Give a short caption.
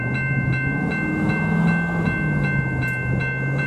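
Approaching BNSF diesel locomotive sounding its air horn in two long blasts.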